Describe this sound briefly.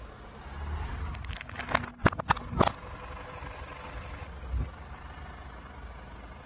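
Car tyre rolling slowly over objects on asphalt: a low rumble from the tyre and idling car.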